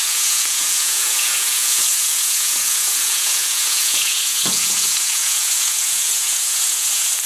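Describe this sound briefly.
Oil and butter sizzling steadily in a frying pan around a cod fillet being basted with a spoon.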